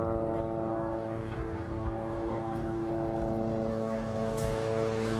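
Small helicopter flying low overhead: a steady engine-and-rotor drone made of several held tones, dropping slightly in pitch near the end as it passes over.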